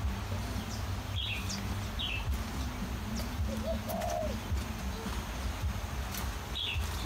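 Birds calling: a couple of short, high chirps about a second in, a lower call around the middle, and another chirp near the end, over soft low thuds from walking.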